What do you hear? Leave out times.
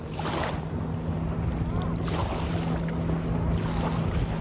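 Motorboat engine humming steadily as the boat passes across the water.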